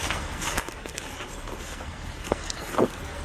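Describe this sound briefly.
Swollen brook rushing steadily over its bed, high enough to flood a footbridge, with a few footsteps on the grassy bank.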